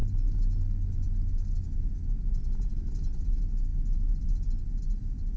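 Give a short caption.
2001 Chevrolet Silverado 2500 pickup driving on a test drive: a steady low rumble of engine and road noise.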